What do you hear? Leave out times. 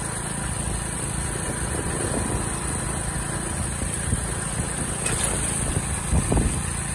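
Hero Splendor motorcycle's single-cylinder four-stroke engine running steadily while riding at a constant speed.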